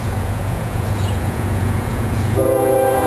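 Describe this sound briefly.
Diesel locomotive's multi-chime air horn sounding for a grade crossing.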